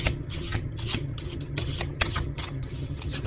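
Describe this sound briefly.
A deck of tarot cards being shuffled by hand.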